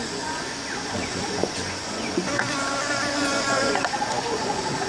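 Insects chirping: a steady high buzz, joined about four seconds in by a fast pulsing trill. Two sharp clicks about a second and a half apart come in the middle.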